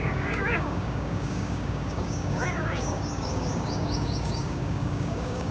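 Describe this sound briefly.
Kittens meowing.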